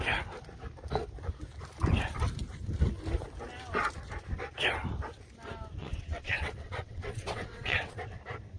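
Black Labrador and foxhound play-fighting, giving short vocal sounds about once a second, with some drawn-out whines between them.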